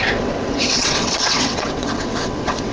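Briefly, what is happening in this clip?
A trading card and a printed paper slip being handled by hand: faint paper rustling.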